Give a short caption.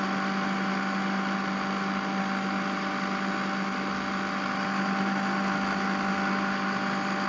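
Electric hand blender on its chopper bowl, running steadily as it purées warm fruit smooth for baby food.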